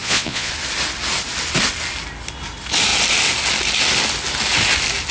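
Clear plastic garment bags crinkling as packed suits are handled. There are a few sharp clicks in the first two seconds, then a longer rustle from about three seconds in as a bag is moved.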